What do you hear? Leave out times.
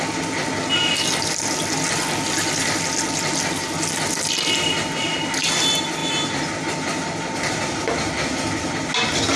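Metal spoon stirring and scraping meat in a pressure-cooker pot over a steady sizzle, with scattered sharp knocks of the spoon against the pot.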